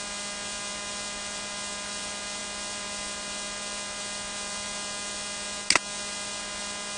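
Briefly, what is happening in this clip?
Ten sharp, separate clicks of computer keys or buttons being pressed.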